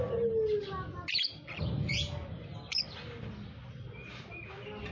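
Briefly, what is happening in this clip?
Lovebirds chirping: many short, high calls throughout.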